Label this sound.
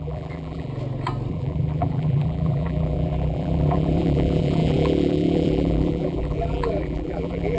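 market crowd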